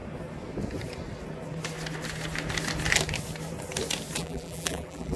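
Quick crackling clicks and rustling of fabric, thread and stuffing being handled while hand-sewing a plush toy. It comes as a dense patch lasting about three seconds, starting about one and a half seconds in.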